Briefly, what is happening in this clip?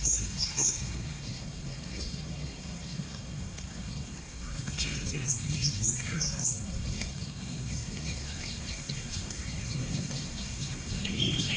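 Birds chirping and calling in short bursts of quick, high notes.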